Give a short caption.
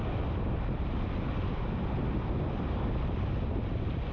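Strong wind blowing over the action camera's microphone, mixed with water rushing along the hull of a J/99 sailboat sailing fast downwind in about 25 knots and rough seas. The noise is loud and steady.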